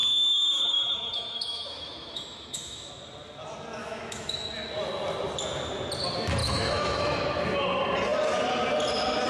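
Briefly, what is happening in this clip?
A basketball game on an indoor court: the ball bouncing on the floor, with voices over it, echoing in a large gym hall.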